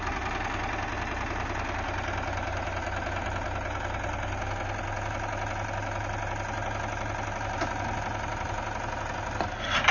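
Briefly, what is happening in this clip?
A motor vehicle's engine running steadily.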